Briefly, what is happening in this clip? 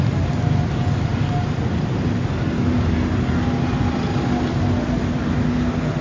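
Steady city road traffic: a continuous rumble of passing vehicles.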